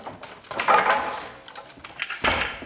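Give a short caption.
Traditional Tai wooden treadle loom being worked.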